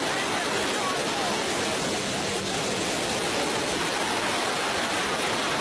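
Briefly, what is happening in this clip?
Steady, loud rushing noise with no clear rhythm or pitch, the kind that wind blowing over a microphone makes when filming from a moving vehicle; a faint low hum shows through now and then.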